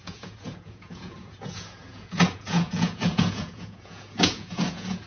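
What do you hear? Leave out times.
A knife slitting the packing tape along the top of a cardboard box.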